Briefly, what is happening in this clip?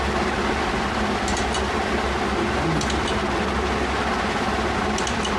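Steady background hiss and hum of a small room, with four faint light clicks spread through.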